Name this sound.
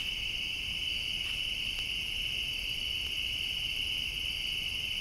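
crickets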